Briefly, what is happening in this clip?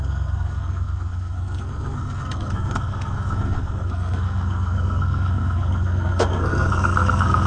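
Ford 351 Windsor V8 with a Holley four-barrel carburetor idling steadily.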